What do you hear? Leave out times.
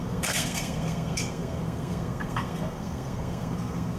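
Steady low hum of kitchen equipment, with a few light clicks and clinks of plates and spoons being handled.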